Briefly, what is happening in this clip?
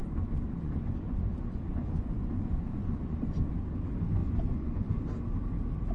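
Steady low rumble of a car driving on a wet street, heard from inside the cabin, with a few faint ticks.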